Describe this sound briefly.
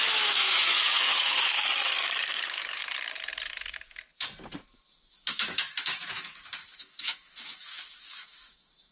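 A power tool's motor runs steadily.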